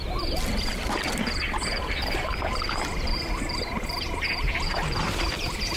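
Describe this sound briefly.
Savanna ambience.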